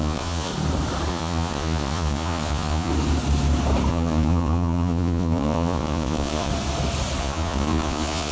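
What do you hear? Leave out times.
A boat's engine running steadily under way in rough water, with strong wind buffeting the microphone and waves splashing.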